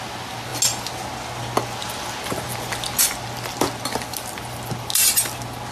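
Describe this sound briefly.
Metal utensils clinking and scraping against kitchenware while serving out food.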